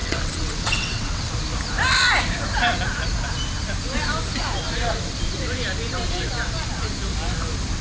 Perfection park, Taipei - Playing badminton
Playing badminton, Sony PCM D50 + Soundman OKM II
信義區, 台北市 (Taipei City), 中華民國, 23 June 2012